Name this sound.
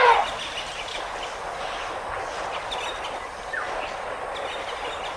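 elephant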